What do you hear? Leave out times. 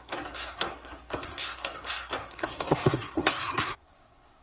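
Rapid, irregular metallic clicks and clanks from hand tools working on the mounting of an old ceiling-hung garage door opener as it is unbolted and taken down.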